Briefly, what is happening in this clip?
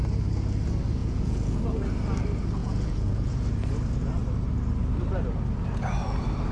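A steady low motor drone with a constant hum underneath, running without a break, with faint voices in the background.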